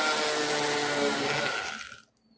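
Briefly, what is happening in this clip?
Small hand-held rotary tool (mini drill) with a fine bit drilling holes in a 1.2 mm plate made from old coins.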